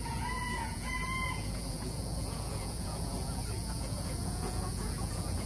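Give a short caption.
Young Silkie cockerels calling.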